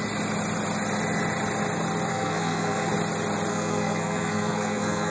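Helicopter in flight heard from inside the cabin: a steady drone of engine and rotors with a constant low hum.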